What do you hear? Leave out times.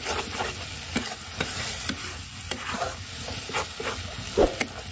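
Metal spatula scraping and stirring spice masala frying in oil in a cast-iron kadai, in many short strokes over a steady sizzle.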